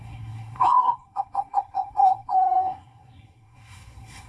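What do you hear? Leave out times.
Zebra dove (Bangkok perkutut) singing two phrases.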